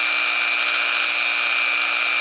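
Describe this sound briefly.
Craftsman rotary tool with a buffing pad running at a steady high speed while it polishes a small metal Glock part.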